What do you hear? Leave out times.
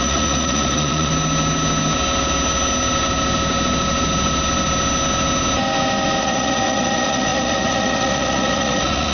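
Steady drone of a helicopter's engine and rotors heard from on board, with several constant whining tones over a low rumble.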